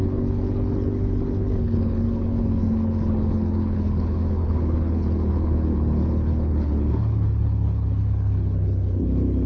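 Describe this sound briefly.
Polaris RZR Turbo side-by-side's engine running at a steady, loud cruise from inside the open cab.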